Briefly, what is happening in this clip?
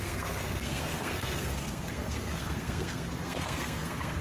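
Canoe paddling on calm sea water.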